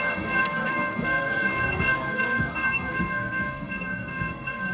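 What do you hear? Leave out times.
Railroad crossing warning bell ringing steadily as the crossing activates.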